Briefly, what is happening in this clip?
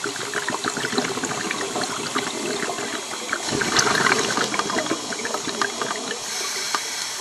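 Underwater sound of a scuba diver breathing through a regulator.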